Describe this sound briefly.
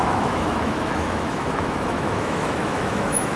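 Alstom Citadis tram running along street track, its wheel and motor noise mixed with road traffic.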